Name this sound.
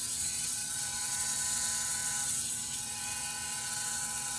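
electric shaver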